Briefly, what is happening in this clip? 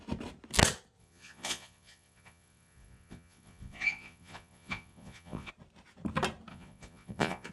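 Steel putty knife being worked in between a painted wood door casing and the jamb, scraping, with creaks and sharp cracks as the top casing is pried loose. It is an irregular run of short scrapes and cracks.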